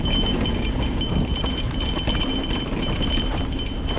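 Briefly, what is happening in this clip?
Nukeproof Giga 297 mountain bike riding a rough dirt trail: a continuous rattle and rumble of tyres and bike over the ground, mixed with wind noise. A steady high whine sits above it.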